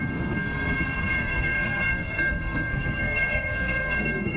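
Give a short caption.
An approaching train sounds its air horn as one long, steady chord of three notes, over the low rumble of the train.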